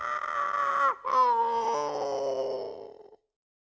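A person's drawn-out wailing scream in two long cries, each sliding slowly down in pitch. The second cry fades out a little over three seconds in.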